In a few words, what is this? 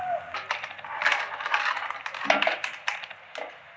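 rooster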